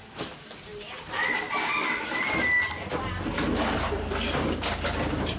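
A rooster crows once, a drawn-out call about one and a half seconds in. Rustling and knocking follow as sacks of rubbish are hauled out through a narrow doorway, over a low rumble.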